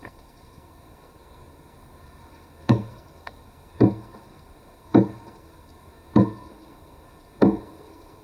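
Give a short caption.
Axe blows biting into a peeled log, a sharp knock with each stroke.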